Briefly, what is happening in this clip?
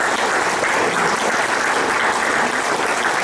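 Audience applauding steadily, a dense even patter of many hands clapping.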